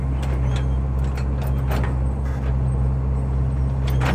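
Heavy-equipment diesel engine running steadily, with scattered clicks and knocks over it and a short cluster of them near the end.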